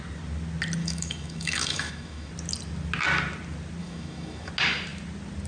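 A plastic spoon stirs a watery liquid in a glass dish, giving a few small splashes and drips. The two loudest come about three and five seconds in.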